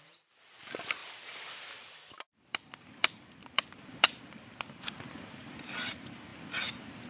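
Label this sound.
knife scraping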